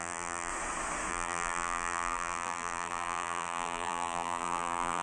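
Jet airliner's engine noise, a steady noise that grows slowly louder.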